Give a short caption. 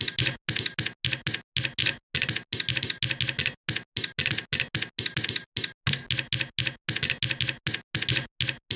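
Typing on a computer keyboard.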